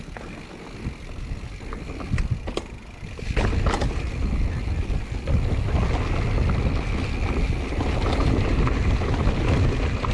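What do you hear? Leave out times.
Wind buffeting the camera microphone on a 2021 Giant Trance X 29 full-suspension mountain bike riding down a dirt singletrack, with tyre rumble and small clicks and rattles from the bike.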